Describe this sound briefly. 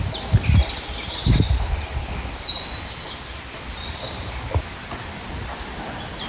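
Small birds chirping in the background.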